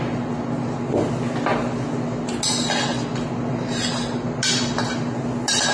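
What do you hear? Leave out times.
Metal spoon and utensils clinking and scraping in a shallow aluminium pan as rice is stirred into the leftover spicy braising sauce. Scattered knocks and scrapes.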